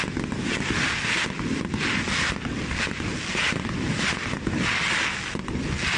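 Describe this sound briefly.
Aerial fireworks in a dense, continuous barrage: shells launching and bursting one after another, with many rapid bangs and crackles.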